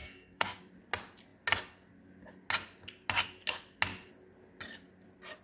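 Metal spoon clinking and scraping against a ceramic plate as it mixes and scoops rice, about two short strokes a second, growing fainter near the end.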